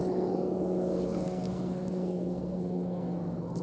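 An engine running steadily, a constant hum that holds one pitch.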